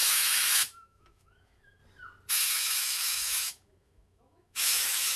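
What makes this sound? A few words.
compressed air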